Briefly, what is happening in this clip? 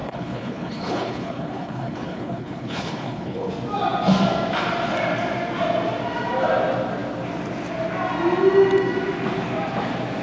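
Ice rink ambience during a stoppage in play: a steady drone with indistinct voices of spectators and players echoing in the large arena, and occasional short knocks.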